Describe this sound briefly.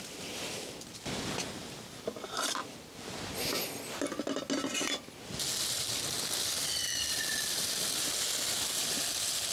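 A small electric rice cooker and its metal inner pot being handled, with sharp clicks and clinks of lid and pot.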